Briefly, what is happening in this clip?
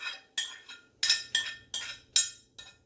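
A metal spoon clinking and scraping against a skillet while sautéed red pepper and onion are knocked out of it.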